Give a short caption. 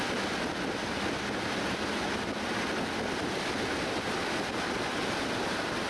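A car driving at road speed.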